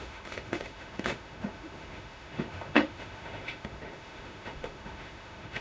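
A white protective packaging wrap rustling and crinkling in irregular short bursts as it is pulled off a portable speaker, with one louder crackle about halfway through.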